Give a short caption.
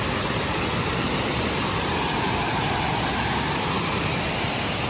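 Whitewater river rapids rushing, a steady, even wash of water noise.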